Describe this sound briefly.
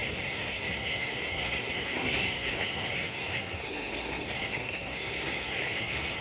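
Bench grinder wheel running with a steady high whine, while steel parts of a pneumatic chipping hammer (the chisel and the cylinder) are pressed against it. The grinding and polishing hiss swells and fades as each part is pushed on and eased off the wheel.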